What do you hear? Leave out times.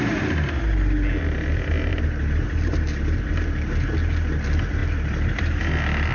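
BMW M51D25 2.5-litre inline-six turbodiesel starting.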